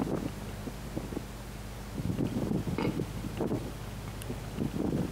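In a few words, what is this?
wind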